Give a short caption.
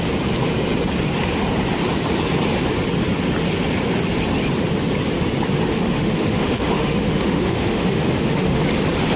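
Steady rush of river water with several splashes.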